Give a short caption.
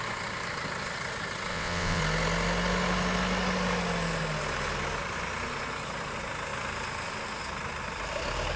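Diesel engines of a JCB 3DX backhoe loader and a tractor running.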